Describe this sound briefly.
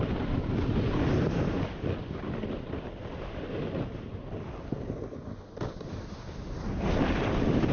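Wind buffeting the microphone while snowboarding downhill, mixed with the scraping hiss of the board's edge across chopped snow.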